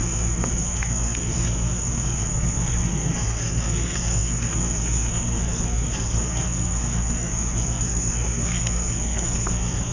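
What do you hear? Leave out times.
Steady high-pitched chorus of summer insects.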